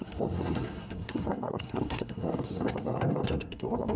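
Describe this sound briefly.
Gill net and its float line being hauled by hand into a boat: irregular knocks, clatter and rustling as net and float strike and drag over the boat's metal side, over a low rumble.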